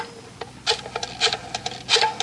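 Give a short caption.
Rotary telephone being dialled.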